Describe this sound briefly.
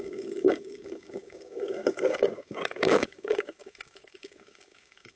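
Muffled underwater water noise heard through a camera housing, coming in uneven surges, with a few sharp clicks or knocks.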